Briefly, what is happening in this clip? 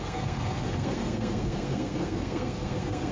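Replica NZR Model T Ford railcar running along the track, heard from inside the cab: a steady engine drone with wheel rumble.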